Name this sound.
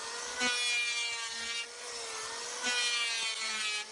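power planer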